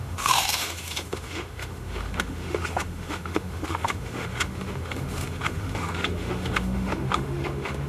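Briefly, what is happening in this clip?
Biting into and chewing crispy breaded fried chicken: loud crunches of the crust with steady crackly chewing.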